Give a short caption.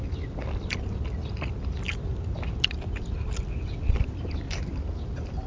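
A person chewing mouthfuls of Thai sausage, with many short wet mouth clicks and smacks throughout.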